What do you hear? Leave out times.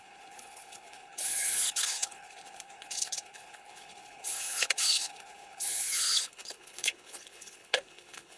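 Makita cordless drill driving screws into softwood timber, running briefly several times.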